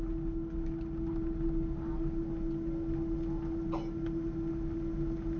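Airliner cabin noise in a Boeing 777-200 taxiing after landing: a steady low rumble with a constant hum. A single short click sounds about three and a half seconds in.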